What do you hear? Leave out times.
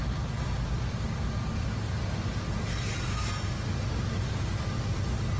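A CSX unit grain train of covered hopper cars rolling over a steel elevated trestle: a steady low rumble of wheels on rail.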